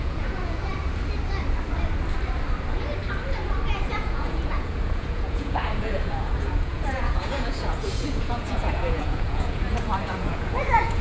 中山區大直里, Taipei City - Walking across different streets
Walking across different streets
Binaural recordings, Please turn up the volume a little
Zoom H4n+ Soundman OKM II